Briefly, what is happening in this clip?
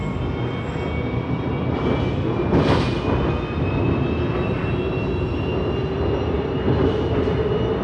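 Inside a CSR Zhuzhou "AMY" light-rail car running between stations: the traction motors whine over a steady rumble of wheels on track.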